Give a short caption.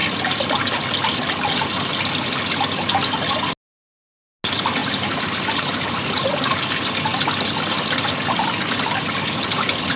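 Aquarium water trickling steadily, with faint small clicks scattered through it.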